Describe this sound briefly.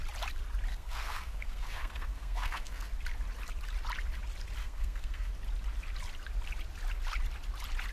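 Water trickling and bubbling steadily, with many small irregular splashes and a constant low rumble underneath.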